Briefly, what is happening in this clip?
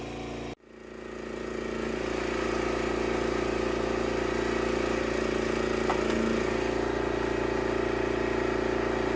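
Engine of a homemade hydraulic log splitter running steadily at a constant speed.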